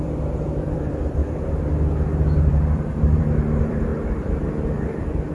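A distant engine's steady low hum over a low rumble, swelling slightly in the middle.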